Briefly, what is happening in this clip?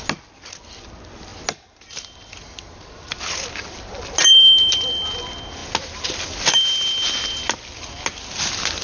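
Hatchet chopping a forked branch on a wooden stump.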